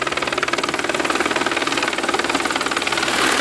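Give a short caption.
Helicopter flying close by, its rotor beating in a fast, even chop.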